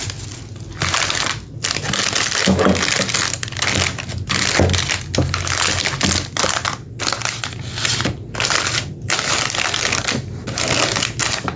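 Plastic ice-lolly wrappers crinkling as the frozen packets are handled and laid out on a table, in irregular bursts with a few brief pauses.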